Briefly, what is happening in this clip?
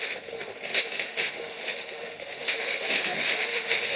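Wrapping paper rustling and crinkling as it is unrolled and spread over a gift box, in irregular rustles.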